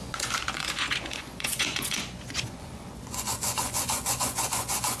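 Toothbrush bristles scrubbing flux residue off the freshly soldered joints of an Ableton Push 2 circuit board: a couple of short bouts of scrubbing, then brisk, even back-and-forth strokes at about six a second.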